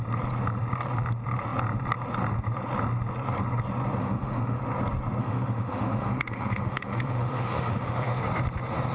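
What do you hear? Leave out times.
Wind rush and steady low rumble on a bike-mounted action camera as a cyclocross bike is ridden at race speed.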